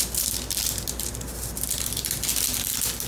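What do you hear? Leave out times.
Scattered small desk-handling sounds: light scratches, taps and paper rustles from working with paper planner pages, stickers and stationery, over a faint steady low hum.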